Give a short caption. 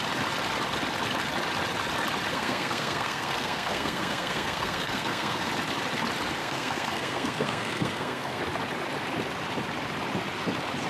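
Steady hiss and trickle of water from the Sizzling Basin hot spring and its runoff channel.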